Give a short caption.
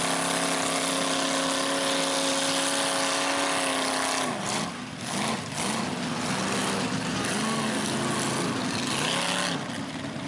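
Ford F-350 mega mud truck's engine revving hard through its bull horn exhaust stacks as it churns through a mud pit, with mud and water spraying off its tires.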